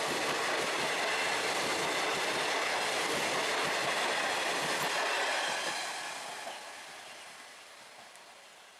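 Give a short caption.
Jangipur Express's ICF passenger coaches passing at speed close by.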